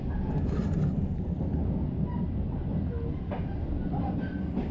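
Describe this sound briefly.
KA Serayu passenger train running along the track: a steady rumble of wheels on rail, with scattered short clicks and brief squeaks from the running gear and coach.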